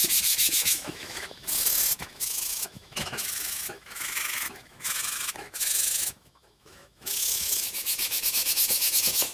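Hand sanding of small dried filler patches with a piece of 120-grit sandpaper folded in thirds. Quick back-and-forth scratchy strokes come in short bouts, one spot after another, with a brief pause about two-thirds through. The patches are being taken down flat.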